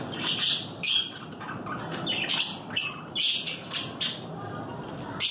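Small caged parrots (blue masked lovebirds and budgies) calling: about a dozen short, shrill chirps and squawks, coming irregularly every half second or so, some in quick pairs.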